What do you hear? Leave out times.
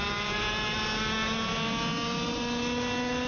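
IAME KA100 100cc two-stroke kart engine at racing speed, heard from onboard the kart.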